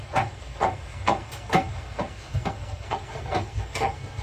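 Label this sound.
knocking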